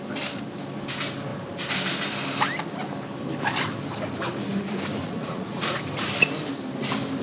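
Steady low room hum with a scattered series of short rustles and clicks.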